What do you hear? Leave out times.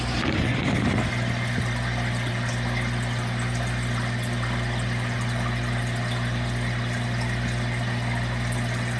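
Aquarium equipment running: a steady low hum, as of an electric air pump, under a constant trickle and bubbling of water.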